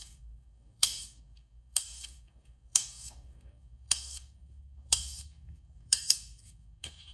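A small magnet clicking against a steel screwdriver shaft about once a second as it is stroked repeatedly along the shaft to magnetize it, over a faint low steady hum.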